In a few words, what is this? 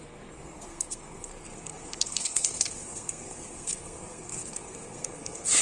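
frying food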